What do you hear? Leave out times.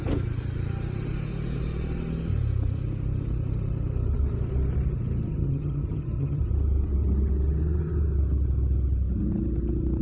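Yamaha Aerox 155 scooter's single-cylinder four-stroke engine running while riding, its note shifting as the throttle opens and closes.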